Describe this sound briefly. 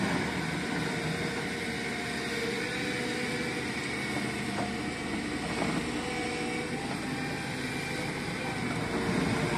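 Hyundai Robex wheeled excavator's diesel engine running steadily as it digs, with a whine that wavers slightly in pitch. A few sharp knocks stand out.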